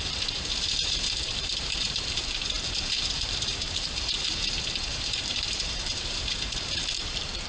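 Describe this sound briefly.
Slices of meat sizzling and spitting in a frying pan on a small gas camping stove: a steady high hiss with scattered crackles and pops.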